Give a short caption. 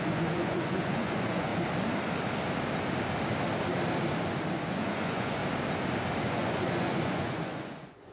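Ocean surf breaking and washing in, with wind rumbling on the microphone.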